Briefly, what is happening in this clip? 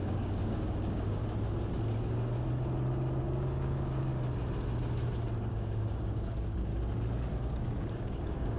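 Airboat engine and propeller running steadily at cruising speed.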